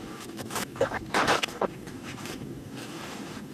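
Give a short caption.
A paintbrush brushing primer onto a wall along the ceiling line, with scattered scratchy strokes and small knocks.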